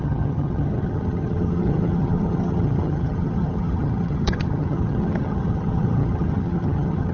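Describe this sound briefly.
Car engine and road noise heard from inside a moving BMW's cabin.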